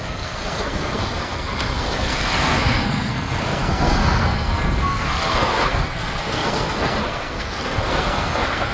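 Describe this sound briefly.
Wind buffeting the microphone in gusts, over small surf waves washing up on a sandy beach.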